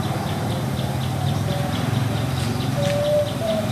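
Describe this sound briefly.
Outdoor animal ambience.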